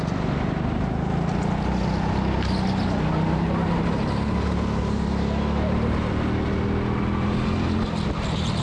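Go-kart engine running hard, heard from on board, its pitch rising and falling as the kart accelerates and slows through the corners, with a brief high squeal near the end.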